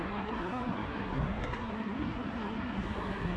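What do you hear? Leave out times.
Wind buffeting the microphone, a heavy, gusty rumble, over a steady outdoor background of passing road traffic.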